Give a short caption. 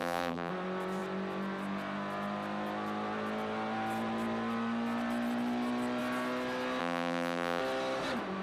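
Race car engine running hard at high revs, heard from inside the cabin.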